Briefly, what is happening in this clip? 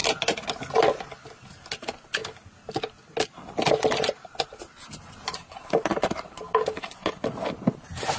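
Hard plastic being handled on a work surface: a string of separate clicks and knocks.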